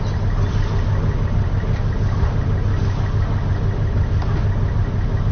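Sailing yacht's inboard engine running at low speed under way, a steady low rumble.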